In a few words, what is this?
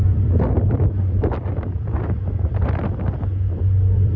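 ferry engine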